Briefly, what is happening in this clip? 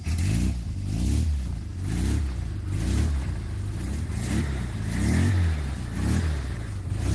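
Shifty 900 motorcycle's Fiat 127 four-cylinder car engine being revved over and over.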